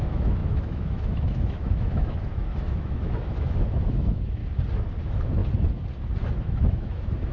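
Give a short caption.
4x4 vehicle driving on a dirt trail: a steady low rumble of engine and tyres, with wind buffeting the microphone and a few faint knocks.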